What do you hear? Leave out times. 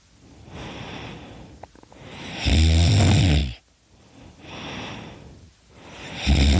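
A person snoring extremely loudly in sleep.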